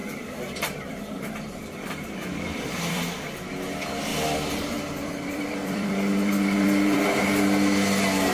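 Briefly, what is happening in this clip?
Motor vehicles passing on the road.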